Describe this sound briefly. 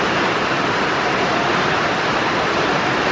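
Steady, loud rushing noise, even and unbroken, like rain or running water.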